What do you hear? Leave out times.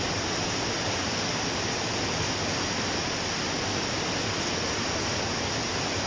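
Steady rush of flowing water from a spring-fed trout stream.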